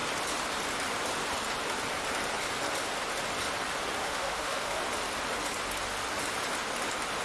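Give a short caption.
Rain storm: steady heavy rain falling.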